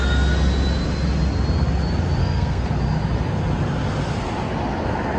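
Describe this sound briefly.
A passing vehicle.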